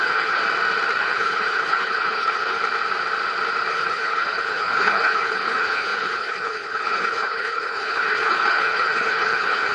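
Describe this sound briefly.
Harley-Davidson motorcycle engine running steadily at low cruising speed, with other motorcycles close by, heard through a helmet-mounted camera.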